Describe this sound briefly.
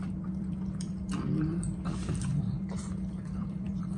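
Chewing and mouth clicks of people eating fried catfish.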